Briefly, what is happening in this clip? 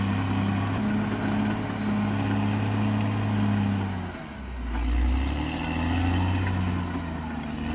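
CAT D6R XL bulldozer's diesel engine working under load.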